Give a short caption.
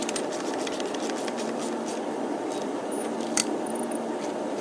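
Hand ratchet clicking in short runs while a fastener on the engine is turned, with scattered metallic ticks and taps from the tool.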